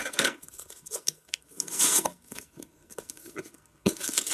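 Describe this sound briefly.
Crumpled brown kraft packing paper rustling and crinkling as hands open a cardboard box and dig through the paper. Scattered short rustles come first.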